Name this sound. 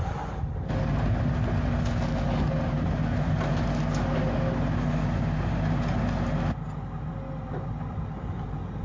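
excavator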